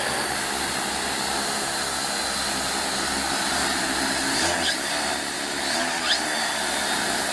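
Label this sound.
drone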